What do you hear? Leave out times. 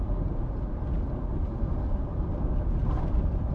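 Steady cabin noise of a car driving at an even speed: a deep rumble of tyres on the road and engine, heard from a dash cam on the dashboard.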